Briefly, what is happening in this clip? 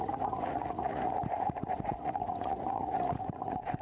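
Aquarium equipment running: a steady low hum under a constant rushing, crackly water noise.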